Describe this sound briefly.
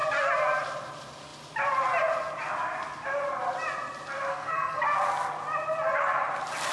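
A pack of rabbit hounds baying on a swamp rabbit's trail, several voices overlapping almost without a break and pausing only briefly a few times.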